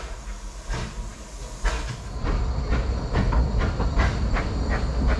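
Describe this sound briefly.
Narrow-gauge railway carriage on the move, heard from its open-sided carriage: steady rumble and clatter of the wheels over the rail joints.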